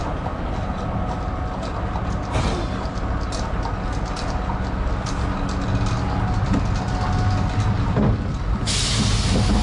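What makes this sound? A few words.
roller coaster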